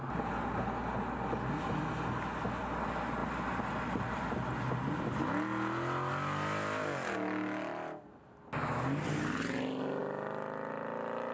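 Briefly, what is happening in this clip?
Dodge Charger V8 accelerating hard, the revs climbing and dropping back through several upshifts, with steadier stretches of engine and exhaust sound in between. The sound breaks off briefly a few times where one pass cuts to the next.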